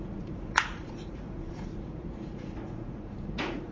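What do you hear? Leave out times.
Handling a pistol in a black nylon holster.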